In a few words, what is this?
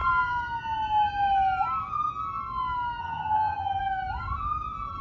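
police siren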